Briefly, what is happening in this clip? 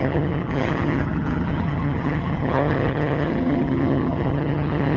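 Motocross dirt bike engine heard on board, its pitch rising and falling over and over as the rider accelerates up through the gears and backs off for turns, with wind and track noise behind it.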